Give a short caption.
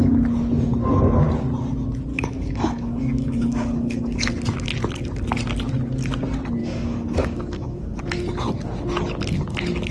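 A Maltese dog chewing pieces of Asian pear fed by hand, a run of soft, irregular crunches.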